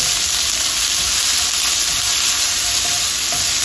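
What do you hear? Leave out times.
Chopped onion sizzling steadily in hot oil in a nonstick kadhai while it is stirred with a spatula. A few light clicks of the spatula against the pan come through the sizzle.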